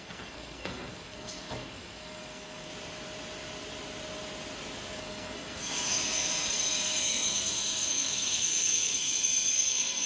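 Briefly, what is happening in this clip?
Eisele automatic circular saw running through repeated cutting cycles on metal stock.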